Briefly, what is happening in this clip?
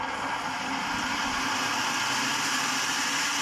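Electric food processor: a click.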